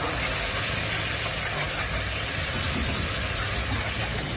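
Tamarind sauce simmering in a wok with a steady hiss. A wooden spatula stirs it toward the end.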